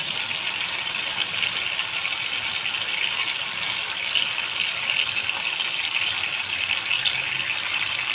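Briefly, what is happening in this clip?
Beaten eggs and sliced bitter gourd sizzling in a hot wok.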